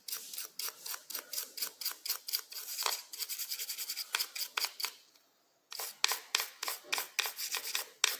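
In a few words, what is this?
toothbrush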